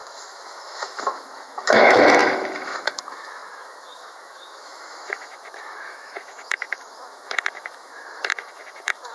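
Honey bees buzzing faintly on a brood frame lifted out of an open hive. A loud rustle lasting about a second comes in about two seconds in, and a few faint clicks follow in the second half.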